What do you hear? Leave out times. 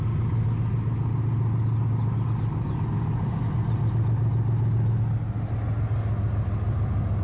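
GE GEU40 diesel-electric locomotive's engine running under power as the train pulls out, a loud, steady low hum.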